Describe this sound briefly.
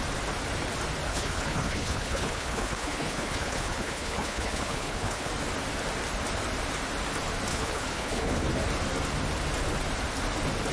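Steady heavy rain with fine drop patter, over low rolling thunder that swells a few times.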